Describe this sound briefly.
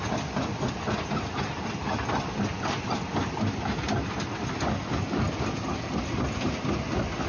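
Belt-driven jaw crusher running and crushing rock, a dense rattling clatter of stone knocking in the jaws.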